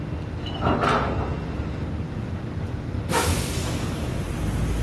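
Drilling rig machinery running with a steady low rumble, with a short sharp noise about a second in and a sudden rush of hissing noise at about three seconds that keeps going.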